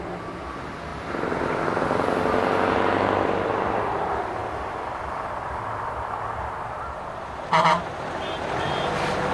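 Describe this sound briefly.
Scania trucks, bonneted Torpedo tractors among them, driving past one after another, their diesel engines loudest as each goes by and fading as it pulls away.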